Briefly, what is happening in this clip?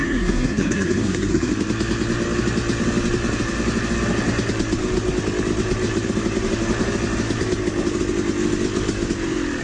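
Yamaha YZ250 single-cylinder two-stroke dirt bike engine running at low revs, rising and falling with the throttle while descending a steep sandy rutted downhill.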